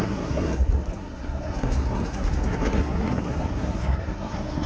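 Wind buffeting the microphone of a camera mounted on a racing bicycle, a heavy low rumble that swells and eases.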